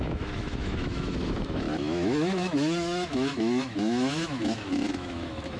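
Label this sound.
engine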